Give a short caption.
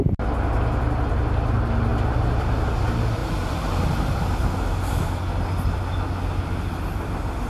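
Diesel engine of a Komatsu D20P bulldozer working under load, its note swelling and easing as it pushes soil.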